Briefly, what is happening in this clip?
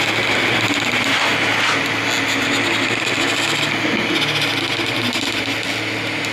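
3D printer printing.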